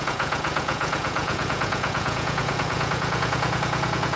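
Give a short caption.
Engine running with a rapid steady pulse.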